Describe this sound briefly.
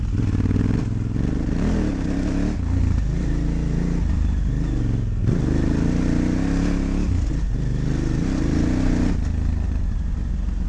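KTM 950 motorcycle's V-twin engine running as the bike rides a rough dirt trail.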